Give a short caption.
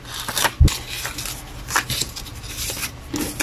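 Paper and stickers being handled and folded on a cutting mat: scattered rustles, light taps and clicks.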